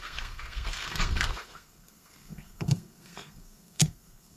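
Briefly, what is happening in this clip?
Handling noise at a workbench.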